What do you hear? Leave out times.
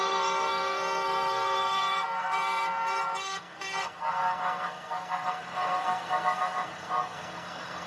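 Heavy-haul trucks sounding their air horns in a horn show.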